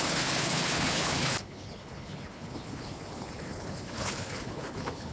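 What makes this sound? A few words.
rushing water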